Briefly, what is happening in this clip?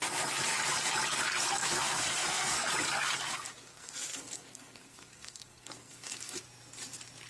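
Running tap water over clams in a bowl.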